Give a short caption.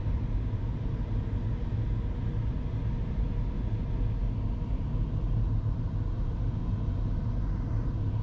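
Car driving on the highway, heard from inside the cabin: a steady low engine and road rumble with a faint steady whine.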